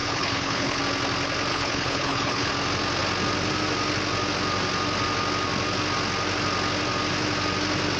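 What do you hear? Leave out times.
Deutz-Fahr Agroplus 75 tractor's diesel engine running steadily while the tractor drives, with a thin whine above the engine note.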